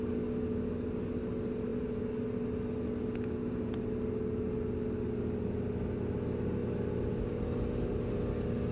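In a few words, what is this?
grape harvester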